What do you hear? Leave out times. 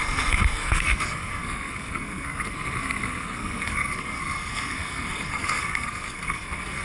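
Water rushing along the hull of a Hobie sailboat under sail, with wind buffeting the microphone.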